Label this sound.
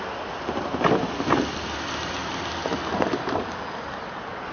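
wind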